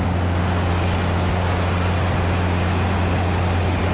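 Cessna 177RG Cardinal's Lycoming IO-360 engine and propeller at climb power after takeoff: a steady low drone under heavy wind rush, heard from outside under the wing.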